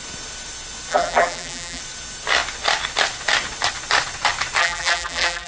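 Hand-turned pepper mill grinding peppercorns, a regular run of crunchy clicks about four a second starting a couple of seconds in. A brief clatter comes about a second in.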